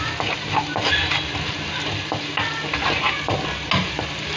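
Garlic-ginger paste sizzling in hot oil in a wok while a wooden spatula stirs and scrapes it, with scattered sharp knocks of the spatula against the pan, the loudest near the end.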